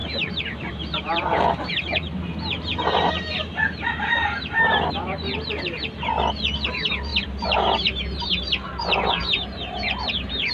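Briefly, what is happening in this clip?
Caged Aseel chickens clucking and calling.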